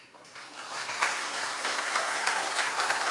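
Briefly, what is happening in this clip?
Audience applauding.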